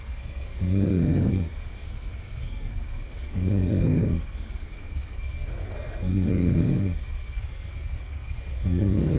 Recorded with a Marantz PMD661 and a pair of DPA 4060s.